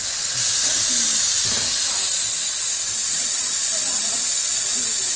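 A loud, steady hiss, strongest in the high range, with faint voices underneath.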